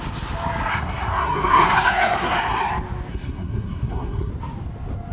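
Porsche Carrera GT driving past on the track, its engine and tyre squeal swelling to a peak about two seconds in and then fading.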